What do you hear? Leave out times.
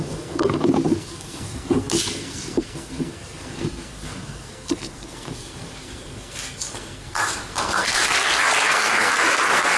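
Audience applauding a scholarship recipient as he receives his contract.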